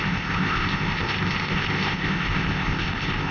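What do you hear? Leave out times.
The engine of a snow-plow vehicle runs steadily and loudly while its plow blade pushes snow.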